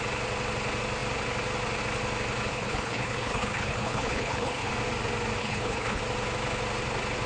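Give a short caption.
A motor engine idling steadily, with a few fixed pitches.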